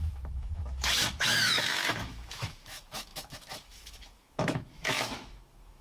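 Cordless drill driving deck screws down through a 2x4 base plate. There is one run of about a second, its motor whine rising and falling, and then two short bursts near the end.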